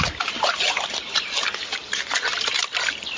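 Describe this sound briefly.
Dry roots and dead leaves rustling and crackling as hands tear at them and dig into a muddy, water-filled hole, with birds chirping in the background.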